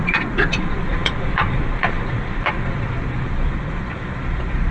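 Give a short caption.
Hand tools (screwdriver and spanner) clicking and tapping on the metal valve gear of a truck engine while the tappets are being adjusted: irregular sharp metallic clicks.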